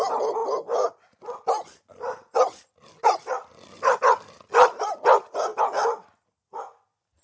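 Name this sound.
dog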